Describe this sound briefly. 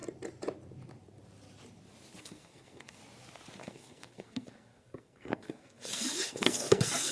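High-volume hand pump inflating an inflatable kayak's air chamber through its one-way valve: a quick, even rhythm of air rushes with each stroke.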